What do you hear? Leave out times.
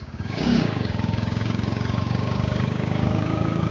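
Motorcycle on the move: its engine running under loud wind rush on the microphone.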